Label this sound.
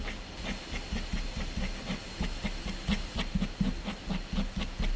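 pen on paper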